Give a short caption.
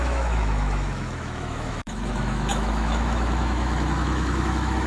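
Diesel engine of heavy earthmoving machinery running, its engine speed rising and falling.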